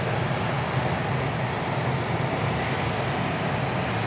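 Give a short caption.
Column of tracked self-propelled howitzers driving past.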